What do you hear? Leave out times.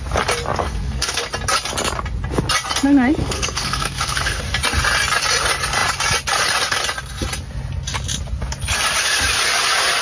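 Power ice auger.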